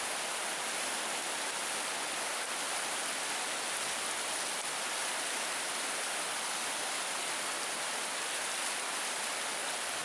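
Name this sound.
river rapids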